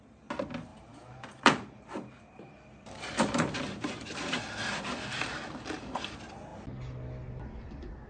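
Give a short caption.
Household objects being handled and set down.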